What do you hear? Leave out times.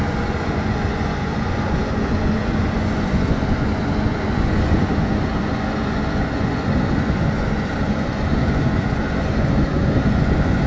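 Claas Jaguar self-propelled forage harvester chopping maize for silage: its engine and chopper running steadily under load, mixed with the John Deere tractor pulling the trailer alongside. A continuous drone with several steady held tones.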